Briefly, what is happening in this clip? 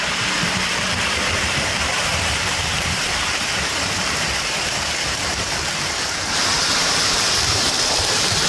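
O gauge three-rail model trains running on the layout: a steady rolling hiss and rumble of wheels on track with a low motor hum underneath.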